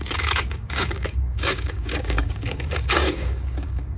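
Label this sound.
plastic wrap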